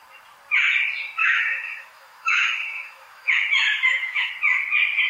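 A bird giving harsh, scratchy calls: three spaced calls, then a quick run of calls in the second half.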